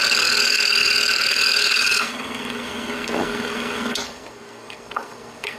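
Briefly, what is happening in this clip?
Excalibur scroll saw cutting through a wood blank with a steady buzz.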